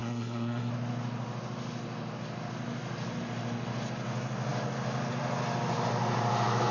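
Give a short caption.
Kawasaki FR691V V-twin engine of an Ariens Ikon XD 52-inch zero-turn mower running steadily while mowing.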